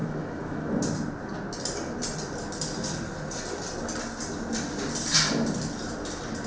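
Irregular sharp clicks and rustles, several a second, over a steady background murmur.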